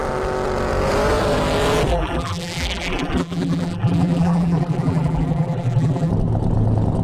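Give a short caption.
Twin-turbo LS V8 of a Buick Skylark drag car running at low, steady revs.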